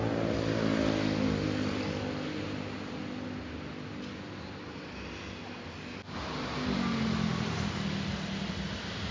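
Street traffic: two motor vehicles drive past one after the other, each engine's hum dropping in pitch as it goes by. The second passes about two-thirds of the way through.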